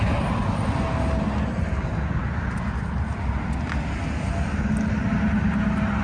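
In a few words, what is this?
road traffic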